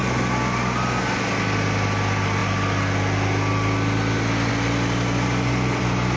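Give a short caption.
Diesel tractor engines of a Kubota MU5501 and a New Holland 5500 running hard under heavy load.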